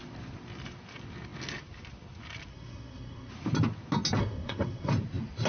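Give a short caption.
Irregular metal clinks, knocks and rattles of a ratchet, socket and steel mower blade as the blade is fitted and tightened back onto its spindle under a John Deere Z345R deck. They come in bursts with pauses between.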